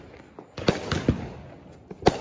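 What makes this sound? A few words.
fireworks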